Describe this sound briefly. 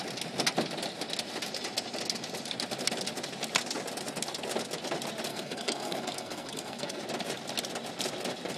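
Rain and hail pelting a car's roof and windows, heard from inside the car: a dense, continuous patter full of sharp clicks from individual hits.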